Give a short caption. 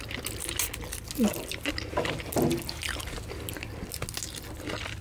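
Close-miked eating by hand: chewing, lip-smacking and finger-licking as tilapia is eaten, with a steady spatter of short, sharp clicks and small crunches.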